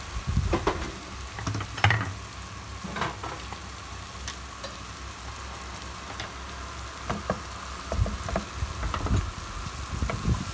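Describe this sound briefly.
Sliced mushrooms and minced garlic sizzling in oil in a nonstick frying pan, a steady hiss as the garlic browns. A wooden spatula stirring them makes scattered scrapes and knocks against the pan.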